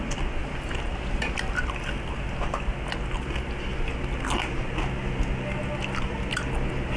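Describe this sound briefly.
Close mouth sounds of chewing and biting into crispy pata, a deep-fried pork knuckle, with scattered sharp little clicks and crackles as the meat and skin are torn by hand and eaten.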